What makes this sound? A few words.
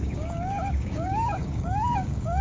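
animal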